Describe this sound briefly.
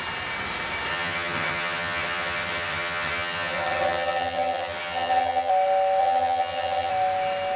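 O-gauge model trains running on three-rail track with a steady rolling hum and hiss.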